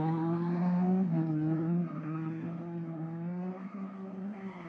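A drift car's engine held at high revs through a slide, with tyre squeal. The revs dip briefly just over a second in, and the sound grows fainter from about two seconds in as the car moves away.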